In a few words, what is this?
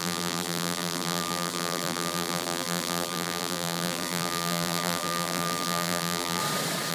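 aircraft engine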